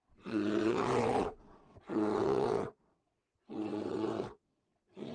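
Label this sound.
animal roar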